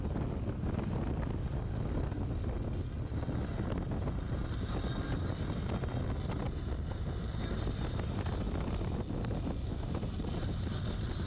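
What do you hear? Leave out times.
Steady engine, tyre and wind noise of a car driving along a road.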